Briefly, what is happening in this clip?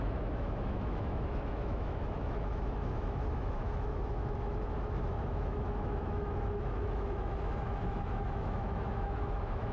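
Steady rushing noise of riding a bicycle through a road tunnel: wind on the handlebar camera's microphone mixed with the echo of passing traffic.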